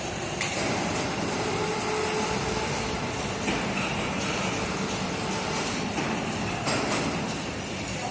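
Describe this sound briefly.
Loud, steady rumble and clatter of heavy steel machinery: steel pole molds on the roller wheels of a centrifugal concrete pole spinning machine.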